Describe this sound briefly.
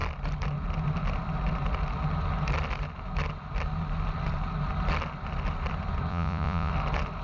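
Wind buffeting the microphone of a camera on a bicycle descending at speed, a steady loud low rumble mixed with tyre and road noise. Scattered short clicks and rattles come from the bike over bumps in the road.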